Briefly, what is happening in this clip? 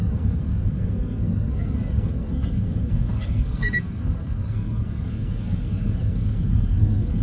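Steady low rumble of a car driving slowly, heard from inside the cabin: engine and tyre noise on the road.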